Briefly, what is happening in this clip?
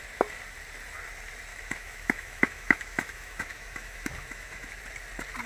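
Wooden spoon knocking and scraping against an aluminium cooking pot while stirring chopped pumpkin leaves.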